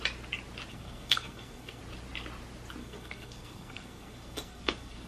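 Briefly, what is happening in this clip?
Close-miked chewing of a crisp fried birria taco, with scattered small crunches and clicks as the tortilla is pulled apart by hand.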